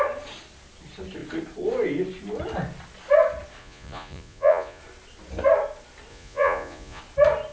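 A dog whining in short, high cries, faint, about six of them, most roughly a second apart.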